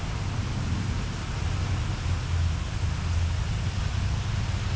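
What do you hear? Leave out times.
Steady rushing of a waterfall, with a low rumble that swells now and then.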